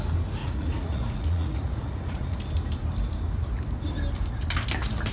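A toy poodle's claws clicking and tapping on a hard balcony floor, scattered at first, then a dense burst of close clicks and rustling near the end as the dog comes up to the phone with its toy. A low steady rumble lies underneath.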